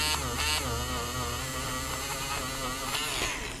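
AFMAT electric eraser motor whirring as it erases coloured pencil from paper, its pitch wavering as it is pressed and eased. It stops near the end.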